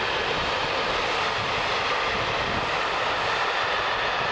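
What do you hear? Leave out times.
Freight train of covered steel-coil wagons and flat wagons rolling past: a steady rush of wheels on rails.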